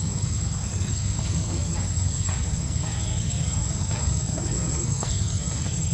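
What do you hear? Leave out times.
Insects in the forest giving one steady, high-pitched unbroken drone, over a low rumble and a few faint clicks.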